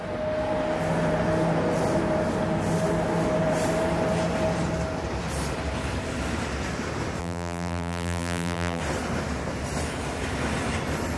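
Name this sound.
freight train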